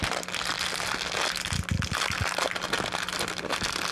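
Small clear plastic bag of silver beads crinkling and rustling in the fingers as it is handled and opened, in quick irregular crackles.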